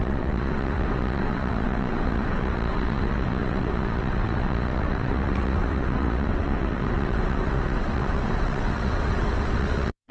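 Steady, loud mechanical din of a ferry's enclosed car deck: the ship's machinery and ventilation running, a constant deep roar with a faint high whine on top.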